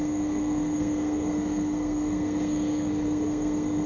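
A steady hum and hiss of room tone, with no other sound.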